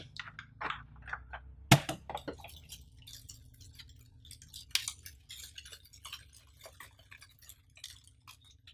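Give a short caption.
Hands handling a rubbery car-holder dashboard mat and small hard plastic clip pieces.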